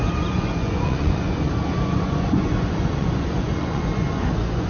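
Fifth wheel RV's automatic six-point levelling jacks running: a steady low motor hum as the jacks work, with a short knock about two and a half seconds in.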